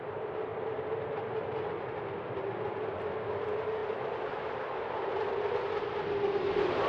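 Eurofighter Typhoon's twin EJ200 jet engines running at take-off power: steady jet noise with a droning note, growing louder near the end.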